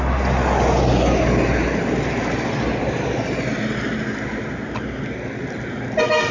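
A car passes on the road. Its tyre and engine noise swells to a peak about a second in, then slowly fades. Near the end comes one short, high-pitched beep.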